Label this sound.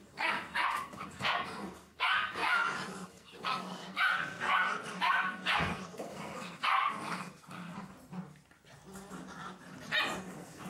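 puppy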